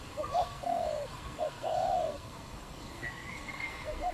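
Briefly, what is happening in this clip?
A dove cooing: short low coos repeated all through, often two or three close together. Faint high chirps of other small birds come in now and then.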